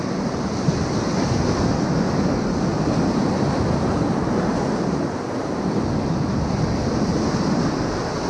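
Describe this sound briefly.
Whitewater river rapids rushing loudly and steadily, heard from a raft running through them.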